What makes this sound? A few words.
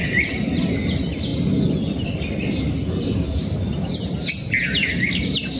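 birds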